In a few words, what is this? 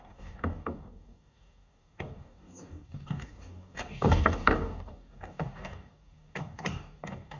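screen door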